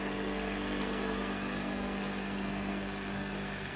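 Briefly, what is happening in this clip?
Cable caterpillar haul-off running: a steady electric-motor hum with a constant low tone under a machinery hiss.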